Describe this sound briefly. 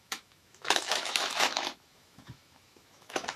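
Small items and their packaging being handled by hand and packed into a pouch.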